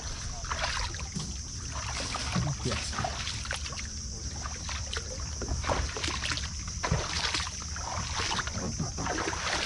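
Water splashing and lapping irregularly against a boat hull over a steady low rumble.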